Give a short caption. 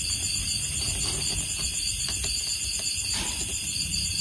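Night insects trilling steadily in a high, fast-pulsing chorus, with a few faint clicks.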